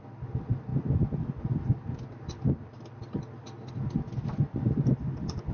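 Hands fitting the metal lever handle onto the side of a Lassane Espiramatic spiral-binding punch: irregular dull knocks and bumps mixed with small sharp metallic clicks.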